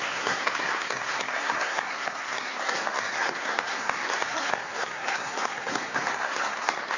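Applause: many people clapping steadily together at the close of a speech, dying away near the end.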